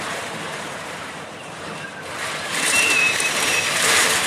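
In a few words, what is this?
wind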